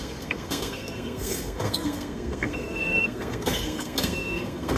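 Railway ticket barriers with contactless card readers: short high beeps about a second in, three seconds in (the loudest) and four seconds in, the beep that signals a credit card tap accepted, with the gate paddles opening and the hubbub and knocks of a busy station concourse around them.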